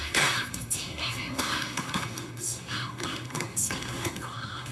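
Small plastic makeup items being handled in a makeup case: light clicking and rustling, with one sharp, loud clack about a third of a second in.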